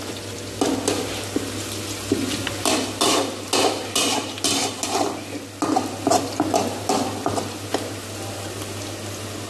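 Sliced onions sizzling steadily in hot oil in a kadai while a metal spatula scrapes and clacks against the pan in quick, irregular strokes; the stirring stops about seven and a half seconds in, leaving only the sizzle. The onions are browning.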